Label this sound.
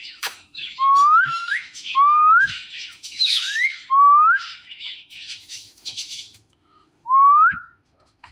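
parrot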